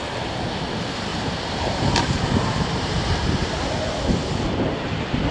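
Rushing whitewater of a river rapid churning around an inflatable raft, with wind buffeting the action camera's microphone. A single brief sharp click about one and a half seconds in.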